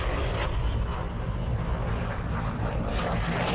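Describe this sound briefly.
Roar of the Blue Angels' F/A-18 fighter jets flying low overhead in formation.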